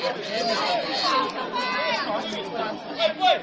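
Several voices talking and calling out at once, overlapping and indistinct, with no single voice clear.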